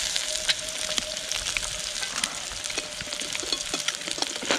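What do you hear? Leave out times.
Eggs, bacon, potatoes and onions sizzling in a steel fry pan over a campfire, with a fork scraping and stirring in the pan.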